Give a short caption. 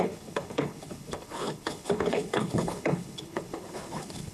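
Plastic fan impeller of a tumble dryer being worked by hand onto the motor shaft, turned to line up its flat side with the flat on the shaft: irregular plastic knocks, clicks and rubbing.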